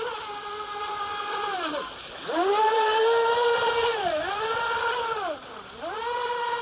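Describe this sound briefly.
Feilun FT011 RC speedboat's 4S brushless motor whining, its pitch rising and falling with the throttle and dipping sharply several times before climbing again.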